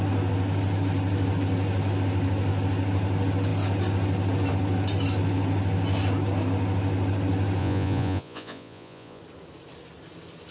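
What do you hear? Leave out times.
Vegetable noodles being stir-fried and tossed in an iron kadai with metal utensils: clinks and scrapes of metal on the pan over a light sizzle.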